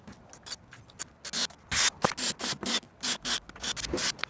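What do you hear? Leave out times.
Irregular clicks, taps and scraping from tools and screws being handled on a plywood bench top.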